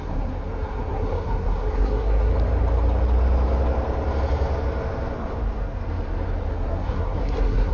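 Semi truck's diesel engine heard from inside the cab: a deep, steady rumble that grows louder over the first few seconds as the truck pulls through a left turn and picks up speed, easing off for a moment, then building again near the end.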